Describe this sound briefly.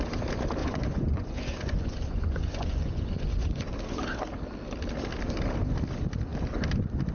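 Wind buffeting the microphone of a camera carried on a mountain bike riding down a singletrack, over continuous tyre noise on the dirt trail. Many short knocks and rattles from the bike jolting over the ground sound throughout.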